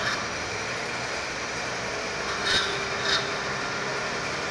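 Machine-shop floor noise: a steady mix of running machinery with a faint steady hum. Three short hissing bursts break it, one right at the start and two close together a little past halfway.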